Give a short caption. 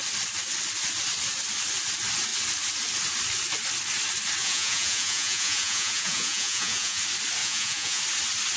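Sliced bitter gourd frying in hot oil with onion and tomato in a frying pan: a steady sizzle as it is stirred with a wooden spatula.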